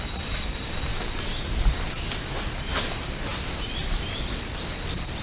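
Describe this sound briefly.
Rainforest insects keeping up a steady high-pitched drone.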